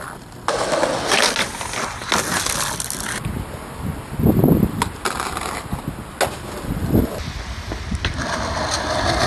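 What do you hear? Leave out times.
Skateboarding sounds from several short clips: wheels rolling on pavement, sharp pops and clacks of the board, trucks grinding along a round rail and along a concrete ledge, and board landings.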